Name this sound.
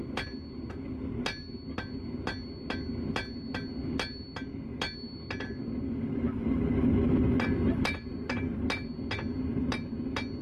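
hammer and anvil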